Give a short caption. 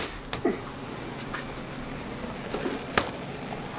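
Sharp clacks from a wall-mounted metal candy hook as a mass of hot orange hard candy is worked on it and lifted off, three quick ones close together.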